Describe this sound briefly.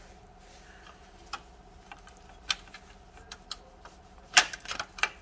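Screwdriver clicking and scraping on a screw and the plastic and sheet-metal parts of a copier's bypass-tray separation roller holder as the screw is worked loose: scattered sharp clicks.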